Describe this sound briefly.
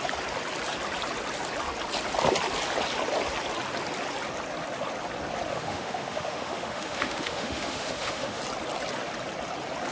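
River water flowing steadily.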